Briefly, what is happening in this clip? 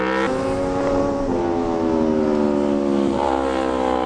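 Sport motorcycles passing one after another through a corner, engines dropping in pitch as they brake in and climbing again as they accelerate out.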